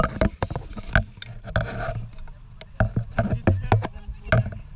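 A series of irregular sharp knocks and clicks, some with a low thud, over a low rumble.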